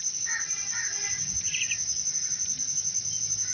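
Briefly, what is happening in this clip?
A steady high-pitched insect trill, broken now and then by brief gaps, with many short bird chirps and calls over it.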